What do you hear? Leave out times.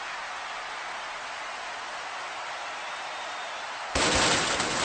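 A steady background hiss.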